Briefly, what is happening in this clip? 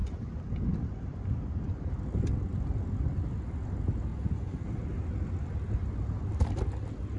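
Low, steady wind rumble on the microphone with road noise while riding a bicycle along a city street.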